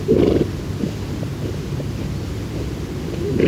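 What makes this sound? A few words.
pony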